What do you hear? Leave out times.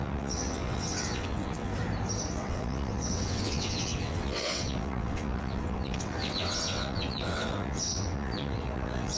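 Small birds chirping in short, scattered high calls against a faint steady background.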